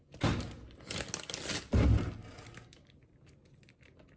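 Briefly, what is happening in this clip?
Plastic packaging of a ready-made oden kit crinkling as it is handled and torn open.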